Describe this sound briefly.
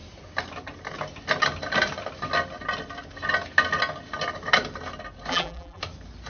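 Hand ratchet with a 10mm socket clicking in quick runs as it undoes a bolt holding the chrome trim on a scooter's front wheel hub, with the odd light metal clink.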